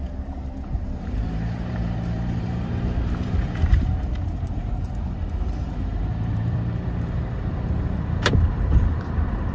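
Car driving on a paved road, heard from inside the cabin: a steady low hum of engine and tyres, with one sharp click near the end.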